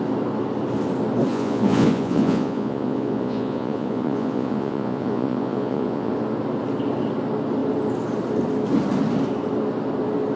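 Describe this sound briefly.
A city bus heard from inside while driving.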